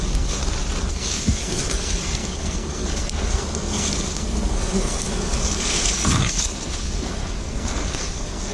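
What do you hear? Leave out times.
A man breathing hard and grunting with effort as he climbs down a tree trunk, with leaves and branches rustling and scraping against him and the phone.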